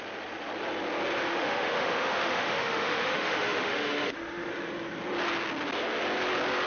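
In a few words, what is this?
racing car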